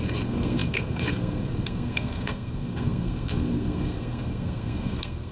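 Scissors snipping through shoebox cardboard in short, irregular cuts, with one sharper snip about halfway through. A steady low hum runs underneath.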